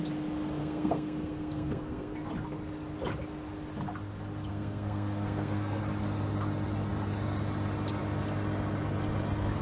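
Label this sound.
motorboat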